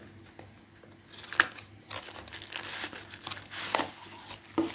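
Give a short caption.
Small cardboard product box being handled and opened: rustling and crinkling of card and paper, with sharp clicks and snaps from the box flaps.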